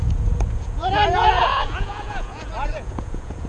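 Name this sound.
people shouting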